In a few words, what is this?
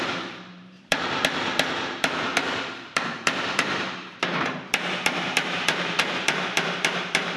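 hammer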